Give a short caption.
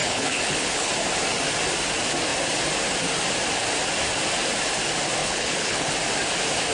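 Water pouring steadily over a small weir and splashing into the pool below, a constant even rush.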